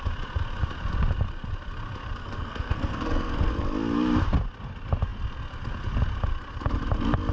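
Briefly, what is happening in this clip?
Dirt bike engine revving up and dropping back again and again with throttle changes while riding a rough trail, over a constant low rumble and clatter from the bike.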